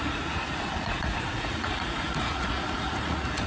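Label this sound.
model train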